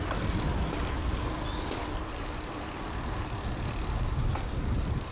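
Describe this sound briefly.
Wind rushing over the microphone of a camera riding on a moving bicycle, with a few sharp clicks along the way.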